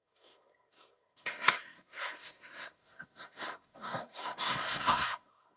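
Cardboard and foam packing rubbing and scraping against each other as a boxed inverter is worked up out of its carton: irregular scrapes starting about one and a half seconds in, getting denser and louder before stopping shortly before the end.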